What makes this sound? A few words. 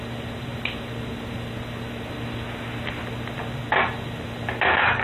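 Lego bricks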